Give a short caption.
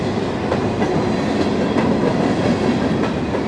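Covered hopper cars of a long freight train rolling past at close range: a steady rumble of steel wheels on rail, with a constant clickety-clack from the wheels crossing rail joints.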